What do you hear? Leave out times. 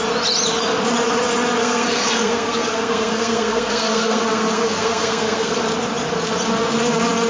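Honeybees buzzing in a steady, continuous hum whose pitch wavers slightly.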